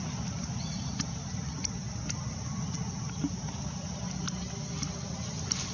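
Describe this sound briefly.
Outdoor forest ambience: a steady low rumble and high hiss.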